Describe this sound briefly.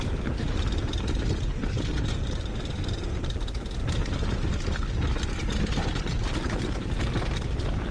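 A mountain bike running down a dirt singletrack: wind buffeting the camera microphone, tyres on dirt and the bike rattling over bumps.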